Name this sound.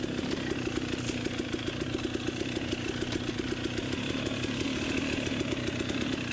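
motorcycle engine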